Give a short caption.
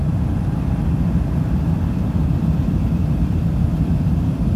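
Steady low rumble of an Airbus A380-861 heard inside the cabin during the climb after takeoff: its four Engine Alliance GP7270 engines at climb power, with the rush of air over the wing.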